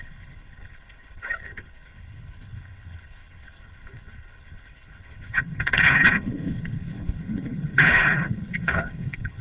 Moletai, Lithuania, hydrophone
hydrophone just right under the squeaking pontoon
31 March 2019, ~16:00